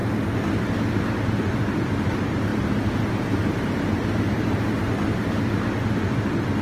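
Steady background hum and hiss of a shop interior, unchanging, with no single event standing out.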